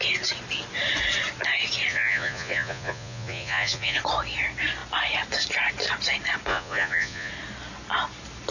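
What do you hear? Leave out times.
A young woman whispering close to the microphone, breathy speech that comes and goes in short phrases, with a few small handling clicks.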